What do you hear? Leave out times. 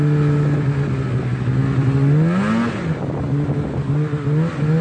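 Snowmobile engine running while riding, mostly holding a steady pitch but rising and falling several times as the throttle is opened and eased off.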